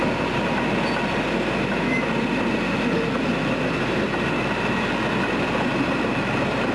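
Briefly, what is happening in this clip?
Furka-Oberalp metre-gauge electric passenger train rolling slowly past.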